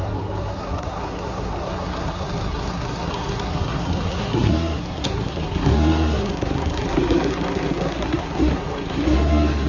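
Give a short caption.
Off-road Jeep Scrambler's engine running steadily.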